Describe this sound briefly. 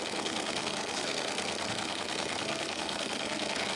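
Model twin-cylinder marine steam engine running steadily on live steam, with a rapid, even beat. It runs on about 30 pounds of boiler pressure with the steam valve only cracked open.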